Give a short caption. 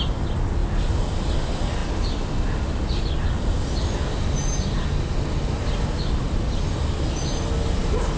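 Outdoor ambience: a steady low rumble, with scattered short, faint bird chirps.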